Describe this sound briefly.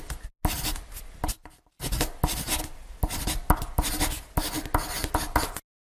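Marker pen writing.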